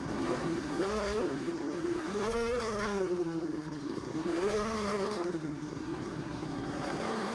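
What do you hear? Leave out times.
Brushless motors and propellers of a ZMR250 mini quadcopter with DYS BE1806 motors, heard from the onboard camera: a steady buzzing whine that rises and falls in pitch with the throttle, dipping and climbing sharply several times.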